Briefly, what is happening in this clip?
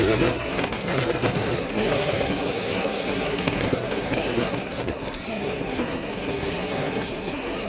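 Steady rush of wind and road noise from a road bike racing at about 30 mph, heard through a Contour HD action camera's microphone.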